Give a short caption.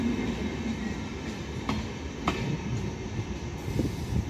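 Passenger train coaches rolling past on the next track, their wheels clicking irregularly over rail joints over a steady rumble. The rumble slowly fades as the last coach goes by.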